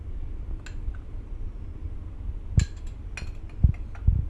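A steel spoon clinking against a glass bowl and a ceramic bowl as semolina is spooned from one to the other, a handful of separate clinks, with two dull knocks near the end as a bowl is set down on the counter.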